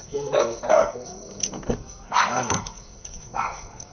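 A dog barking several times, in two short bursts.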